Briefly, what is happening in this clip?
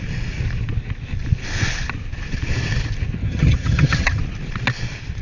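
Skis sliding and scraping over snow through a run of turns: a continuous hiss broken by irregular sharp clacks and knocks from the skis chattering over the snow.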